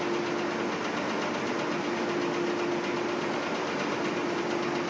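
Copper strip upcasting machine running: steady machine noise with a constant hum held throughout.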